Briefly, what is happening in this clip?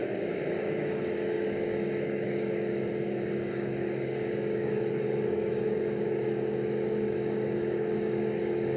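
John Deere S670i combine harvester running steadily in rice, a constant machine hum made of several steady tones.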